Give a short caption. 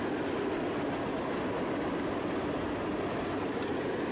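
Freight train of tank cars rolling past, a steady rumble of steel wheels on the rails.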